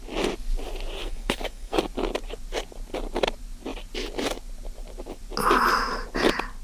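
Earpick scraping and scratching inside an ear close to the microphone: irregular crackly strokes, a few a second.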